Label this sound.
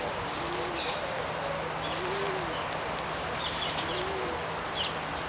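dove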